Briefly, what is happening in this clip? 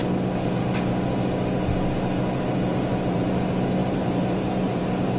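Steady low electrical hum of room equipment.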